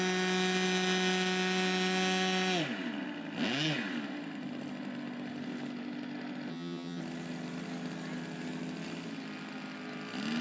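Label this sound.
model airplane engine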